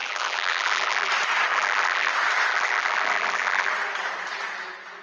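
Audience applauding, starting all at once and dying away over the last second or so.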